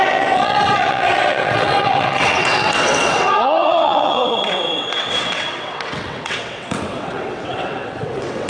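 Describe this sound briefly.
Youth basketball game in an echoing gym: a basketball bouncing on the hardwood court under a steady mix of players' and spectators' voices calling out.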